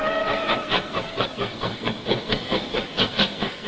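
Steam locomotive hauling coal wagons: its whistle sounds once for about a second and a half at the start, over a quick, even chuffing of its exhaust.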